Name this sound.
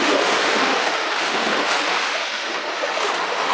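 waves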